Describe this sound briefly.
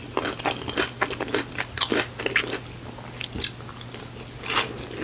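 Close-miked biting, crunching and chewing of crispy fried food and chili cheese fries, with dense irregular crackles and no pauses. A faint steady low hum runs underneath.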